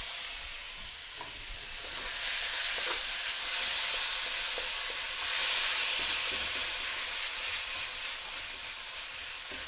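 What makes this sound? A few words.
wok frying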